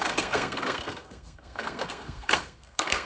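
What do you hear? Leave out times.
Irregular bursts of knocking, scraping and rattling.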